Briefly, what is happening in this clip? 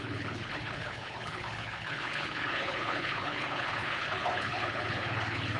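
Chicken wings deep-frying in a wok of hot oil: a steady sizzle and bubbling hiss.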